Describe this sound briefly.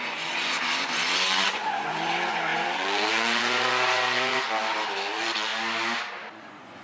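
Mazda FD RX-7 drift car at full effort: the engine is revved hard, its pitch swinging up and down again and again, over tyre screech.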